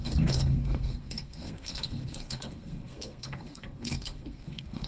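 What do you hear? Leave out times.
Light metallic clicking and clinking as a new brass boiler pressure relief valve is turned by hand into its threaded fitting, with a few dull thumps.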